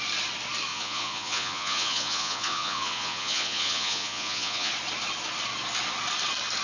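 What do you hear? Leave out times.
Toy electric train running on sectional track: a steady motor whir with a wavering whine, and frequent clicks of the wheels over the rail joints.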